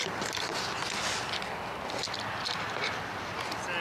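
Handling noise from a model rocket being picked over for its altimeter: a quick cluster of light clicks and rustles in the first second, then scattered single ticks.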